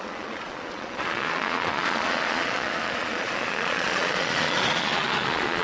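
Road traffic: cars driving past on the village street, a steady tyre and engine hiss that rises suddenly about a second in.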